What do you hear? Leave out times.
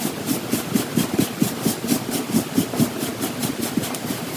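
StripHair Gentle Groomer rubber brush stroking a dry cocker spaniel's coat.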